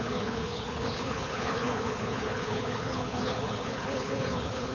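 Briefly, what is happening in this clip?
Honeybees buzzing at a hive entrance: a steady, slightly wavering hum of many wingbeats.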